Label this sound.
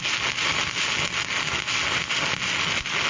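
stick welder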